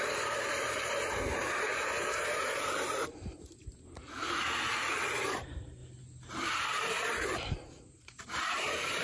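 A metal hand scraper dragged along the freshly sawn face of a wooden beam, scraping off sawdust and torn fibres. It scrapes continuously for about three and a half seconds, then makes three separate strokes about two seconds apart.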